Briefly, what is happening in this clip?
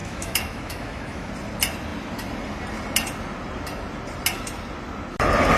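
City street noise: a low steady rumble with a few sharp clicks.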